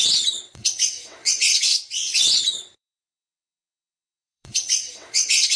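A colony of African lovebirds chirping with shrill, rapid, high-pitched calls. The sound drops out completely for about a second and a half just after the halfway point, then the chirping starts again.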